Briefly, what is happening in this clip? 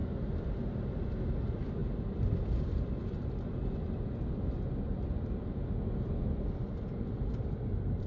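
A 2017 Toyota Tacoma engine fitted with a K&N Blackhawk cold air intake, heard from inside the cab while driving.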